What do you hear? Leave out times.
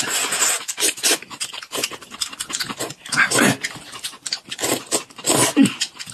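Close-up eating sounds: rice noodles being slurped and food chewed, as scattered short slurps and mouth smacks.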